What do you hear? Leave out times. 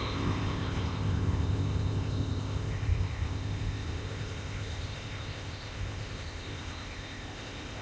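Street traffic: motor scooters and cars passing with a steady low engine rumble that slowly fades.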